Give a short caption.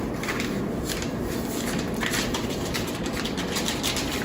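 Four-week-old Labradoodle puppies' paws scratching and rustling over newspaper and pen bedding, a continuous run of soft, irregular crinkles and scrapes.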